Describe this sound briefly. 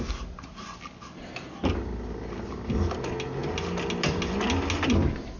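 Sewing machine stitching a zipper onto leather. A few handling clicks come first.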